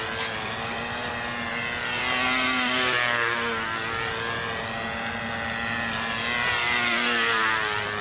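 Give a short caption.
Small engine of a model Sterling PT-1T biplane running steadily in flight.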